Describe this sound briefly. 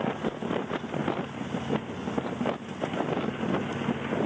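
Kawasaki Vulcan 800's V-twin running through Vance & Hines Straight Shots pipes with the baffle plugs removed.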